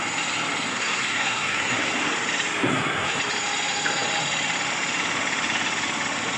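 Wood lathe running while a long hand-held turning tool cuts into a large spinning wooden blank: a steady scraping noise of shavings being peeled off.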